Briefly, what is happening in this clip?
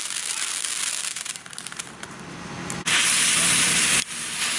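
Keystone Tomahawk rocket fountains, ground firework fountains, burning with a steady hissing rush of sparks.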